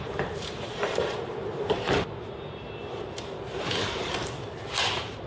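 A long white board being handled on a wooden workbench: a series of knocks and short scrapes as it is picked up, set down and slid across the bench, over a steady low background hum.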